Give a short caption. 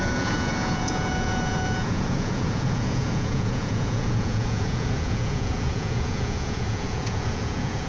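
Road noise of a moving vehicle heard from inside its cab: a steady low engine and tyre rumble with road noise.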